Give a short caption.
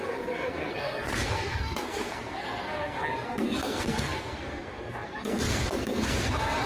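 Fireworks going off.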